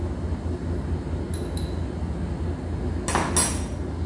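Small clinks of a metal spoon against a small cup as cinnamon is knocked into a glass bowl, then a louder clatter a little over three seconds in as the cup and spoon are set down on a stainless steel table. A steady low hum runs underneath.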